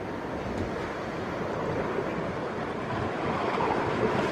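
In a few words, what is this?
sea waves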